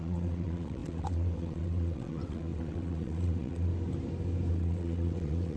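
A steady low engine hum with a deep drone that swells and eases slightly.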